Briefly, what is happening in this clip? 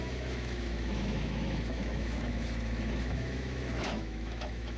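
Diesel engine of an XCMG mini excavator running steadily, with a tone that rises and falls a few times and several sharp knocks along the way.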